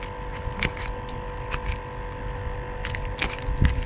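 Steel multi-tool pliers clicking and scraping as they work at a hook swallowed deep in a small fish's mouth, with scattered small metallic clicks and a couple of low handling bumps near the end.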